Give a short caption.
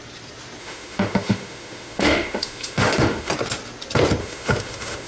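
Small metal parts and tools clinking and knocking on a workbench as they are picked up and handled: a string of irregular sharp clinks.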